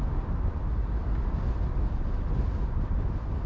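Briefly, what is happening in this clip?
Steady road and wind noise from a car driving along a town road.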